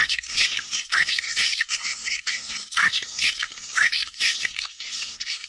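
Swiftlet lure recording: a dense, unbroken chorus of many swiftlets' high chirps and twitters, the call track played from speakers to draw swiftlets to nest in a swiftlet house.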